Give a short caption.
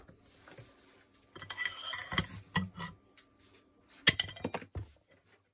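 Metal clinks, scrapes and knocks of a hex key turning the bolts that hold the barrel on a Makita HM1307C demolition hammer, in irregular bursts with pauses and a few louder knocks.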